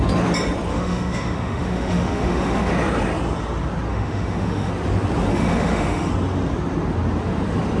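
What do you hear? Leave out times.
A passenger train passing close by.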